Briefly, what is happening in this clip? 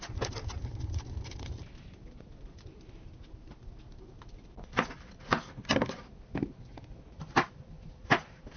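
Food-preparation handling sounds: sharp clinks and knocks of dishes and utensils.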